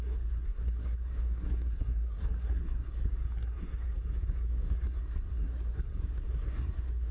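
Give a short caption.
Four-wheel-drive vehicle driving steadily on an unsealed gravel road: a constant low rumble of tyres on gravel mixed with engine noise.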